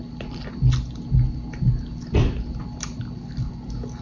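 A person chewing barbecued pork ribs, with soft wet thumps about every half second and one sharper click a little past halfway.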